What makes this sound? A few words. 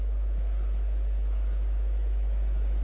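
electrical hum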